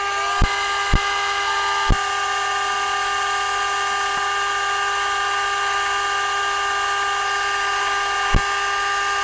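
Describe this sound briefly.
Optimum D180x300 mini metal lathe running with a steady high whine while a twist drill bores into a brass workpiece.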